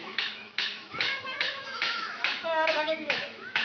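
Sharp knocks of a tool on brick, evenly spaced at about two or three a second, from bricklaying work, with voices talking in the background.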